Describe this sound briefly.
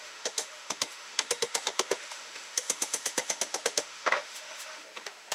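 Hand hammer striking red-hot steel held in tongs on an anvil, in fast runs of blows with short pauses: an old pick head being forged into a tomahawk.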